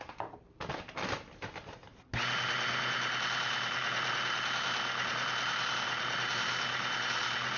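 A few short knocks and rattles, then about two seconds in an electric immersion blender with a whisk attachment starts and runs steadily at one speed with a high whine, whisking cake batter in a glass measuring jug.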